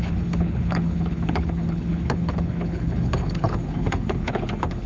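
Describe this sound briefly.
Outboard motor running steadily at low speed.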